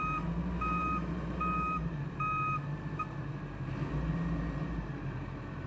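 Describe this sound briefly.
Caterpillar 444 backhoe loader's diesel engine running, its note rising and falling as it works under varying load.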